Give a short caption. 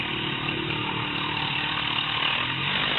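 Quad bike engine running under load, its revs rising and falling, over a steady hiss while the quad drives through shallow water.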